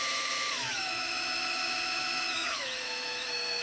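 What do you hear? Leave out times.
Electric drill spinning the crankshaft of a hand-built 90cc V6 model engine, turning it over unpowered to check that everything runs smoothly. After a few clicks and a short first burst.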